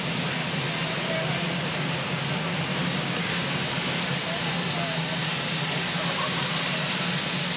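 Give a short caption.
Helicopter turbine engines running steadily: an even, unchanging engine noise with no build-up or let-down, under faint, indistinct voices.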